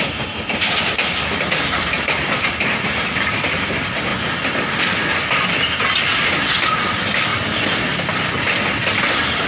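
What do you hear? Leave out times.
Passenger train heard from an open coach doorway as it rolls through a station yard: steady running noise with frequent wheel clicks over rail joints and points.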